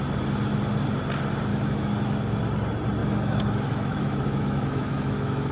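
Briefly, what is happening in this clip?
Steady low mechanical hum and rumble, even in level throughout.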